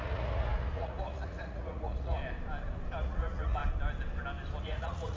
british motorcycle grand prix ... moto three free practice two ... dpa 4060s on t bar on tripod to zoom f6 ...